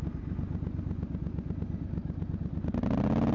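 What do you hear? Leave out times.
Triumph Scrambler 1200 XC's 1200 cc parallel-twin engine running at low speed with its raw exhaust note.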